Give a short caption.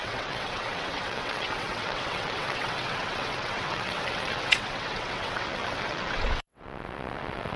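Heavy rain falling steadily.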